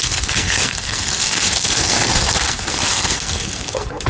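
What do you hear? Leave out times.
Plastic packaging crinkling and tearing as it is cut and pulled off a product box. It starts as scattered crackles.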